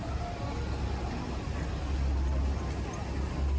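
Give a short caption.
Busy street ambience by a bus and taxi stop.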